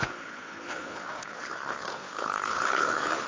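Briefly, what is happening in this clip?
Motocross bike engine heard from on board, revving hard and easing off again and again as the rider accelerates and shifts.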